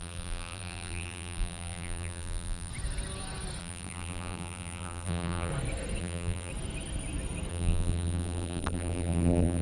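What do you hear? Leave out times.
Wind rumbling on the microphone, with the faint hum of a small RC trainer plane's 1806 brushless motor and propeller flying at a distance, its note coming and going.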